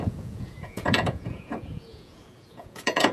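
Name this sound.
ratcheting wrench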